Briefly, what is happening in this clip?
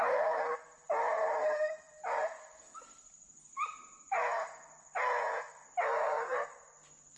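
Deer hound baying on a track.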